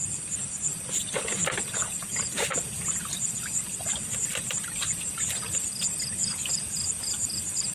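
Night insects, crickets among them, chirping steadily in even, high-pitched pulses, with a brief trill of about four chirps a second near the end. A few sharp clicks come through.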